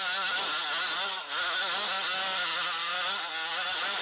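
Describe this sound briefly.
Enduro motorcycle engine heard from a camera mounted on the bike, revving hard and easing off again and again, its pitch climbing and dropping with each throttle change. Knocks and rattles from the rough ground come through the mount.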